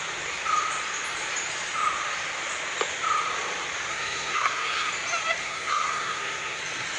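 Fiery-billed aracari calling: a short, sharp note repeated about once a second, sometimes doubled, over a steady high hiss of forest background.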